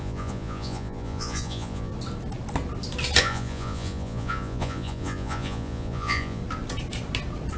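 Water dripping into the shallow pool left in the bottom of a partly drained steel wood-boiler water jacket: irregular short plinks that ring briefly in the metal box, a few a second, the loudest about three seconds in.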